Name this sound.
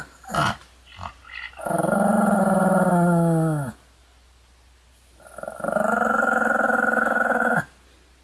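dog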